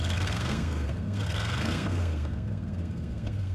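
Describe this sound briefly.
The engine of a 1988 Ford E250 camper van running and being revved over and over by the gas pedal, its pitch rising and falling between blips; it is heard with the engine cover off. The van has sat for about 20 years and the engine has just been brought back to running after a fuel tank replacement and spark plug work.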